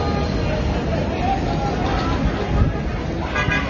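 Outdoor street crowd: many people talking at once over steady traffic noise, with a short vehicle horn toot about three and a half seconds in.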